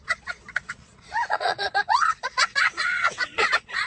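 A young child laughing hard: a fast run of short laughs, then high squealing laughs that rise and fall in pitch.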